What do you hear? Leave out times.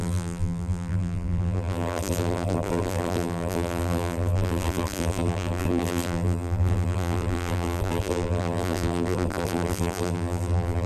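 Latex balloons being handled and fitted into a garland cluster.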